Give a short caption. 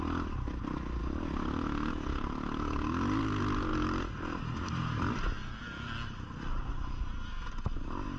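Husqvarna FC 450's 450 cc single-cylinder four-stroke engine being ridden hard, its pitch rising and falling again and again as the throttle is rolled on and off, with a couple of short drops in level.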